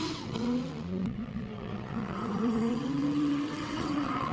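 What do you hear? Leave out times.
Drift cars' engines revving up and down again and again as they slide through a hairpin, with tyres squealing. At times two engines sound at once at different pitches.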